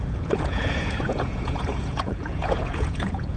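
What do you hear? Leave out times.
Water lapping and splashing against a kayak, with scattered small knocks over a steady low rumble.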